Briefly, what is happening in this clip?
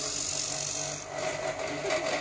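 Small electric motor of a homemade coconut grater running with a steady hum while its spinning grater head scrapes the flesh of a half coconut pressed against it, giving a loud rasping hiss.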